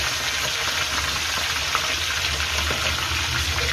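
Hot oil sizzling steadily around a whole spiced chicken deep-frying in a karahi.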